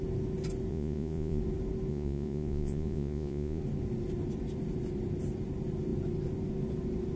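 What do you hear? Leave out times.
Airbus A320neo cabin noise during taxi, heard inside the cabin by the wing: its Pratt & Whitney PW1100G geared turbofans run at taxi power as a steady rumble with a constant mid-pitched hum.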